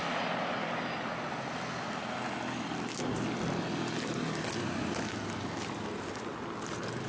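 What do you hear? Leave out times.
Firefighting aircraft passing overhead.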